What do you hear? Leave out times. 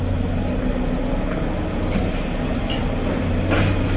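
Hyundai crawler excavator's diesel engine running steadily as it digs, its note swelling and easing with the work.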